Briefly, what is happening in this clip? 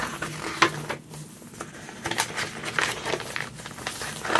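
Stiff, aged paper pages of a thick handmade junk journal being turned and smoothed by hand: irregular paper rustling and crinkling, with a few sharper crackles along the way.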